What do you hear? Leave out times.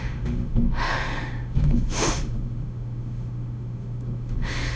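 A woman's emotional breathing while crying: about five audible gasping and sighing breaths.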